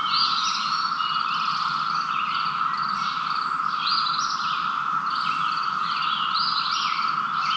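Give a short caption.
Chorus of singing insects, which the uploader calls cicadas: many short, repeated chirping pulses over a steady, even hum.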